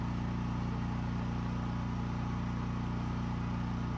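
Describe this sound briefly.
Briggs & Stratton 2100 series 420cc single-cylinder engine of a Troy-Bilt XP 10,500-watt generator running steadily, back in running order with a new carburetor and a fuel system flushed of bad gas.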